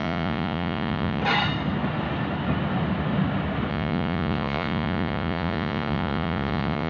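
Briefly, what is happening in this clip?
Two trains passing close on adjacent tracks.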